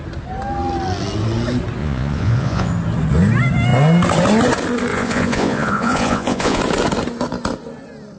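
Toyota Supra (Mk4) engine revving as the car accelerates away, its pitch climbing in steps about two and a half to three and a half seconds in. The sound fades near the end, over crowd chatter.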